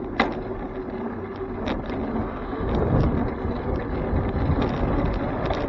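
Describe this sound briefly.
Bicycle riding along a city street, heard from a bike-mounted camera: a steady rumble of wind on the microphone and tyres on the pavement, with many small rattles and clicks from the bike going over bumps.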